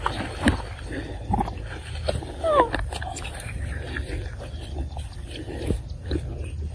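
Macaques eating mango from a hand: faint chewing and smacking with scattered clicks, and one short squeak falling in pitch from a monkey about three seconds in.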